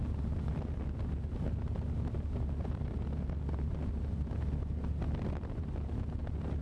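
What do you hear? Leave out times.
Ercoupe's piston engine and propeller droning steadily in cruise flight, heard inside the cockpit, with wind rushing over the microphone.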